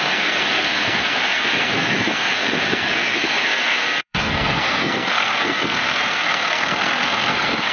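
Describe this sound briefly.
Ford 7610 tractor's four-cylinder turbo diesel engine running steadily at idle.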